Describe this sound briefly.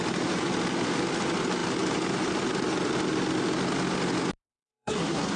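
Hama's giant wooden noria waterwheels turning: a steady low drone from the wooden wheel and its axle bearings over rushing water.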